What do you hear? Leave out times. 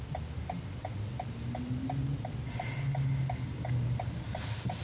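Car's hazard-light flasher ticking, a steady, evenly spaced clicking over a faint low hum.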